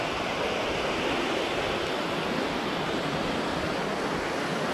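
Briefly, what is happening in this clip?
Steady wash of ocean surf breaking on a sandy beach, a continuous even noise with no distinct events.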